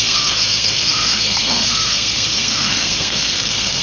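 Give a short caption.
Steady chorus of summer insects chirring: a high, even drone with a fast pulsing texture.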